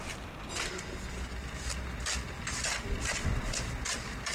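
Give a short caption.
Irregular sharp clicks and scrapes, about a dozen, from a gloved hand scooping and working a white powdery mix in a battered metal bucket.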